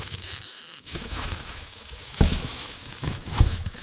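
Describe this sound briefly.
Clear plastic shrink wrap being torn and crinkled as it is pulled off a cardboard box.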